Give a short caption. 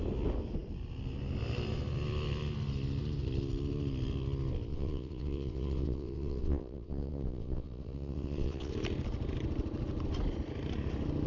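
Quad bike engines running: the camera quad's single-cylinder Yamaha Grizzly 700 engine ticks over close by, while other quads rev as they ride over the dunes.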